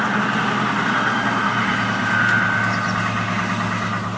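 ÖBB class 2043 diesel-hydraulic locomotive's engine running with a steady low hum, slowly fading as the locomotive pulls away.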